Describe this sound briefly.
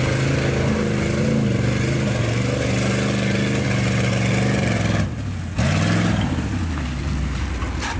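4x4 truck engines running steadily as they drive through mud.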